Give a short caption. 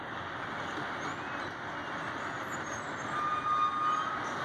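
A big flock of birds chirping and chattering together in a tree, a dense unbroken din, over the steady rumble of idling trucks.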